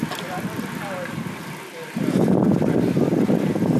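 Riding noise from a moving bicycle: wind on the microphone and tyre noise, growing louder about two seconds in.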